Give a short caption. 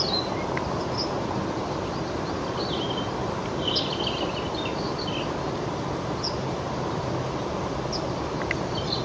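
Small songbirds giving short, high chirps and call notes at scattered intervals over a faint, steady low background rumble.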